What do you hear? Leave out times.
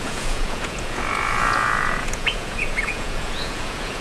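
Wild bush ambience.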